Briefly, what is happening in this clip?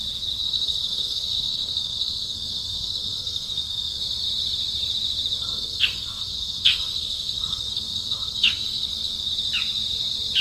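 Outdoor insect drone, a steady high hum of crickets or cicadas.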